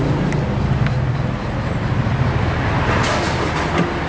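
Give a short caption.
Road traffic noise, vehicle engines running and passing steadily, with a few sharp clicks from a scooter's plastic top case being opened, shut and latched.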